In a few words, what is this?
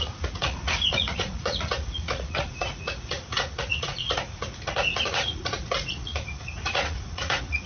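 chick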